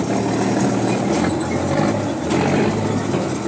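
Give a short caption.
M35A2 6x6 army truck's engine running close by as the truck crawls slowly over rocks, its pitch rising and falling with the throttle.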